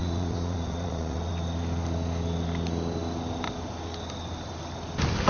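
A steady low mechanical hum for about four seconds. Then, shortly before the end, a sudden loud burst of water splashing close by: a hooked bass thrashing at the surface on the line.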